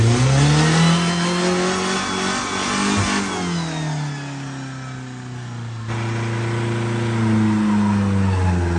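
Ford Ranger pickup's engine revving up and holding high revs, dropping back about three and a half seconds in, then revving up again and settling near the end. The engine is running with peanut butter in its crankcase in place of engine oil.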